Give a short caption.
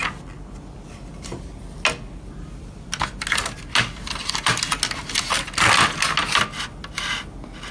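Irregular plastic clicks and clatter as hands handle the opened casing of a Philips portable CD player and pull its power-supply circuit board and wires free.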